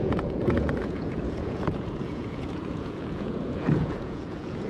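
Wind rumbling on a camera microphone out on the water, with a few sharp knocks on the kayak, the loudest near four seconds in.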